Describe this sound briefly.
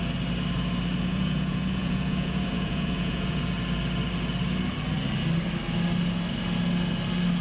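1991 GMC TopKick's 6.0-litre gas V8 engine running steadily while its PTO-driven hydraulics raise the dump flatbed. It wavers in pitch briefly.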